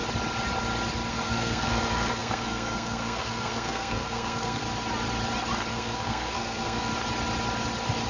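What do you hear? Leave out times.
A ski boat's engine runs steadily at towing speed with an even hum. The hiss of the churning wake and wind lies under it.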